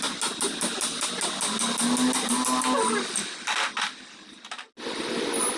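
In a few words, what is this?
wrench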